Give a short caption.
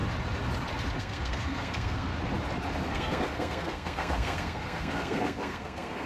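Passenger train running along the track: a steady, continuous noise of wheels on rails.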